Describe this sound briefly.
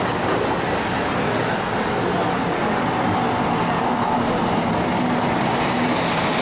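Road traffic near a ferry quay.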